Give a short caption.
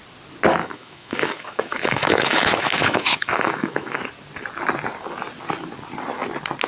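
Close handling noise: irregular crinkling, crackling and rubbing of a vinyl beach ball and fabric pressed near the microphone.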